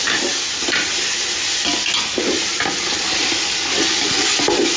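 Freshly added chopped tomatoes sizzling in hot oil and masala paste in a large metal pot, stirred with a wooden spoon that scrapes and knocks against the pot every second or so.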